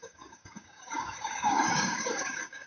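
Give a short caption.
Surf washing onto a beach.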